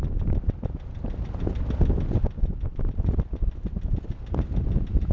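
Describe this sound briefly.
Vehicle driving over a rough dirt and gravel road, heard from inside: a low rumble from engine and tyres with frequent knocks and rattles as it jolts over the stones.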